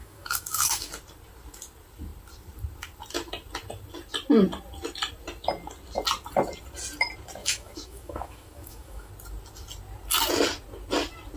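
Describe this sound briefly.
A person chewing and slurping spicy noodles eaten with chopsticks, quiet close eating sounds with scattered small clicks and smacks.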